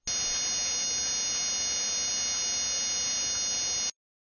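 Steady electrical buzz, a hum with a bright, high edge, unchanging in pitch and level; it starts abruptly just after the start and cuts off abruptly about four seconds in.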